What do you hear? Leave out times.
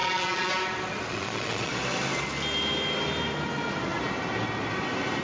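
Classic diesel trucks driving past with their engines running, and truck horns sounding several times over them.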